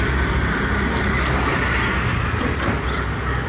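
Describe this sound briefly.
Street traffic passing: motor-vehicle engines, among them an auto-rickshaw and a motorbike, over a steady low rumble.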